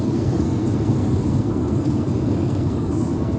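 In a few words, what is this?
car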